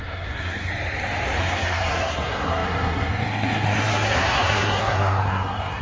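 Rolling noise of a narrow-gauge passenger train heard from aboard: a steady low hum under a rushing hiss that swells over a few seconds and then eases off.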